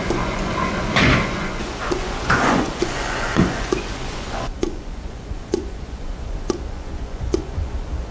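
Steady ticking, about two ticks a second, with a louder brief rush of noise near the start and a single sharp click about 3.5 seconds in.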